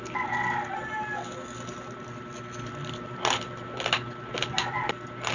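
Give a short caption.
Raw medium-grain white rice crunched between the teeth in sharp, uneven cracks, the grains hard but not so crunchy.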